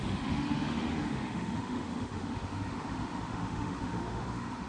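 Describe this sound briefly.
A saloon car pulling away from a standstill at a traffic light and driving off down the road, with engine and tyre noise.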